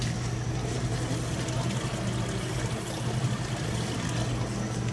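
Steady hum of aquarium pumps and filters with water trickling into the tanks.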